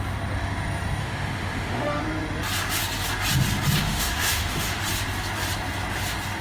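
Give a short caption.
Large bakery dough mixer running with a steady low hum, its arm churning a heavy dough in a steel bowl.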